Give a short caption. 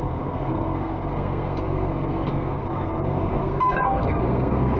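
Iveco truck's diesel engine running in the cab.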